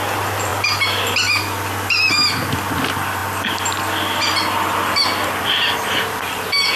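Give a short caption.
A dog's squeaky toy squeaking in many short, high chirps at an irregular pace as the dog chews on it.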